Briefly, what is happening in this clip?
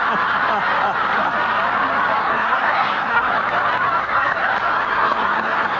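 Crowd cheering, laughing and shouting, many voices at once and steady throughout.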